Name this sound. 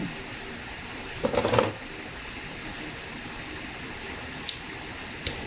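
gas torch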